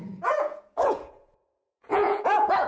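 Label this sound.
dog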